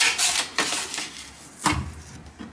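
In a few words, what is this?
food packaging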